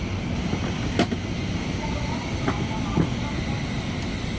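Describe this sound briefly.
Steady hum inside an N700-series Shinkansen car standing at a station platform, broken by a few sharp clicks and knocks.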